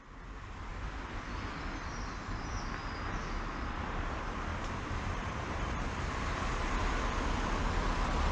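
Street traffic noise: a steady hiss of tyres on a wet road, growing a little louder towards the end.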